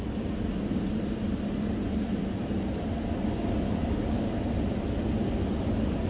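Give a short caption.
Automatic car wash working over the car, heard from inside the cabin: its brushes and water spray make a loud, steady wash of noise on the body and windows.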